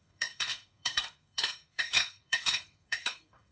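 Metal spoon scraping and clinking against a porcelain plate and bowl as grated onion is scraped off. About a dozen short, sharp strokes come roughly three a second and stop about three seconds in.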